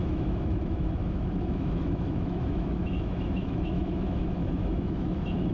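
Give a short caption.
Steady rumble of a car driving on a city road, its engine and tyre noise running evenly.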